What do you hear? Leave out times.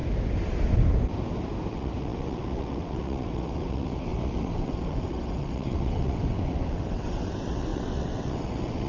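Steady rush of churning water released below a dam, with wind buffeting the microphone in a few low gusts.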